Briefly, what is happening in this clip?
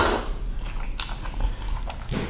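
Close-miked eating of ramen noodles in birria broth.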